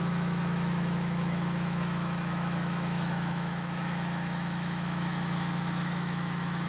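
Portable band sawmill's engine running at a steady speed, a constant low hum.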